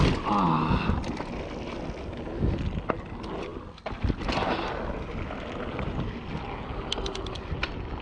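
Mountain bike rolling fast down a dry dirt and gravel trail: continuous tyre and wind noise with scattered knocks and rattles from the bike over bumps. A brief pitched sound stands out about half a second in.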